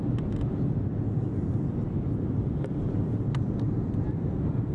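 Steady cabin roar of an Airbus A330-300 on final approach, engines and airflow heard from inside the passenger cabin, with a few faint clicks.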